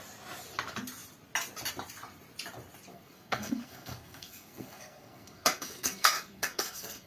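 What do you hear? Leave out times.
Metal dishes and utensils clinking and tapping in irregular short knocks, as food is handled at a meal.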